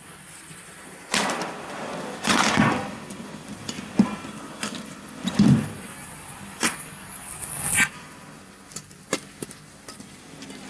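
Badminton rally: a string of sharp racket-on-shuttlecock hits, roughly a second apart, with a heavier thump just before five and a half seconds in as a player dives onto the court floor.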